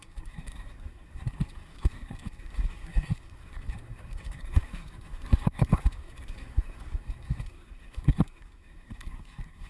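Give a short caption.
Wind buffeting and road rumble on a camera riding on a bicycle during a race, with irregular knocks and thumps from bumps in the ride.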